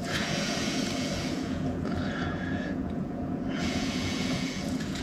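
A man breathing loudly through his nose close to the microphone, in long breaths of one to two seconds each, over a low steady hum.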